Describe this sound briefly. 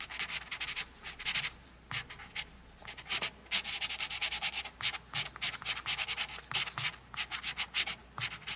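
Plastic bag crinkling and rustling in quick irregular bursts as hands handle it around a potted bonsai tree.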